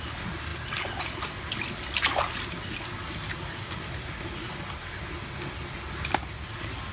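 Shallow ditch water splashing and trickling as small fish are rinsed by hand, with sharper splashes about two seconds in and again near the end, over a steady low rumble.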